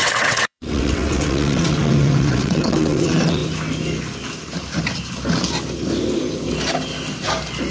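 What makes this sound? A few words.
frying oil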